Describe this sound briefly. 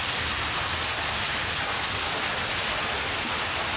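A steady rushing hiss throughout.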